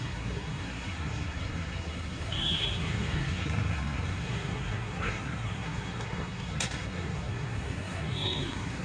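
Steady road-traffic rumble with short, high vehicle-horn toots about two and a half and eight and a half seconds in. Two sharp knocks, one near the start and one about six and a half seconds in, from a curved knife chopping a tender coconut.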